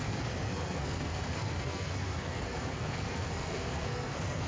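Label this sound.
creek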